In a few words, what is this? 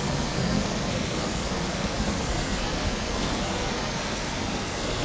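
rain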